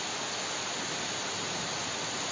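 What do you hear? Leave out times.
Heavy rain pelting a wet paved surface and puddles: a dense hiss with fine drop splashes.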